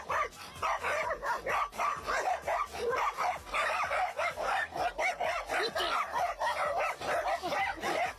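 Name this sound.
dog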